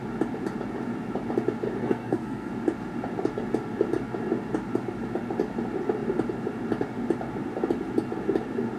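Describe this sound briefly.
Fireworks going off: dense, rapid pops and crackles over a steady low rumble, heard through a TV's speakers.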